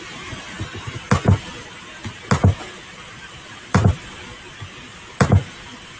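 Computer mouse button clicked five times, about once every second and a half; each click is a quick pair of ticks as the button is pressed and released.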